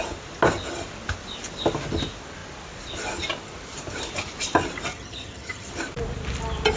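A cleaver knocking on a wooden chopping board as beef is sliced, with light clinks of knives and bowls; a few sharp knocks, the loudest under a second in.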